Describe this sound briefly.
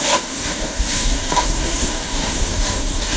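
A roux of flour and fat being stirred in a hot pan as it cooks toward a blonde colour: a utensil scraping and clicking against the pan over a low sizzle.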